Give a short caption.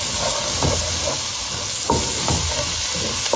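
Onion, ginger-garlic and tomato masala sizzling in hot oil in a metal karahi while a wooden spoon stirs and scrapes it, with two sharp knocks of the spoon on the pan. This is the bhunao stage, frying the spiced masala down before water is added.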